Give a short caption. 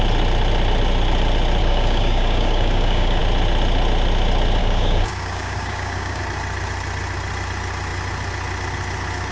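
Kioti RX7320 tractor's four-cylinder diesel engine running steadily.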